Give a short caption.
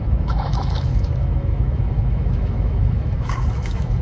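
Water lapping and trickling over a steady low rumble.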